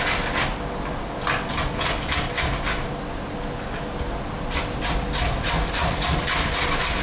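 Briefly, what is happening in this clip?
Hand potato masher mashing cooked potatoes in a bowl.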